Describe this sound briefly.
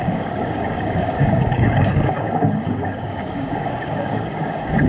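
Underwater sound of scuba divers breathing through regulators.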